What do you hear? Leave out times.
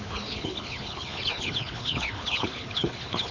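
Ducklings peeping continuously: many short, high, falling peeps, with a few sharp clicks in between.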